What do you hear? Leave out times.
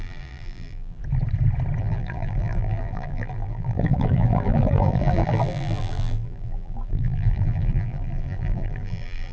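Underwater breathing of a scuba diver on a regulator: short hissing bursts, and loud rushes of exhaled bubbles with gurgling.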